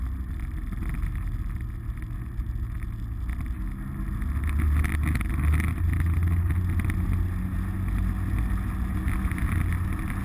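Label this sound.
UTV engine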